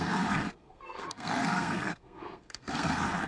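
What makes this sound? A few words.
file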